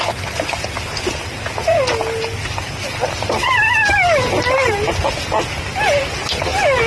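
Newborn puppies squealing and whining while nursing: about four short, high, wavering cries that fall in pitch, the longest in the middle, with small clicks in between.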